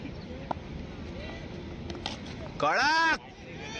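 A tennis ball struck by a cricket bat with a sharp crack about two seconds in, hit for six. A loud, short shout follows, rising and falling in pitch, over the chatter of players.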